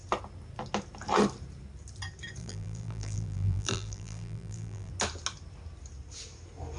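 Raw chicken pieces dropped into a plastic food-processor bowl and moved about with a metal spoon: soft wet plops and a few sharp clicks against the bowl, the loudest about a second in.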